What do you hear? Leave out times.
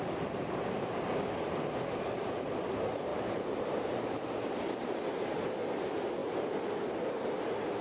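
CTA 'L' rapid transit train passing overhead on a steel elevated structure: loud, steady noise of the cars' wheels on the rails.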